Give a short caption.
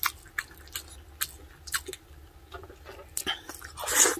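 Close-up chewing of braised pork spareribs and rice.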